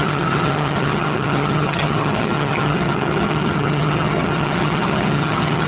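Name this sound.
tractor engine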